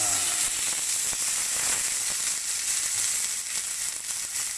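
Ribeye steak sizzling on a hot sizzling plate, a steady, even hiss.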